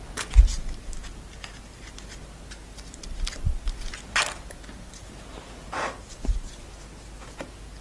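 Crumpled aluminium foil crinkling in short bursts as it is dabbed against soft sugarpaste icing to texture it, with scattered light clicks and a few dull knocks.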